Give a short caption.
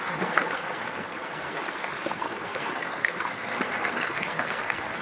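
Shallow, clear stream running over stones: a faint, steady burble of water.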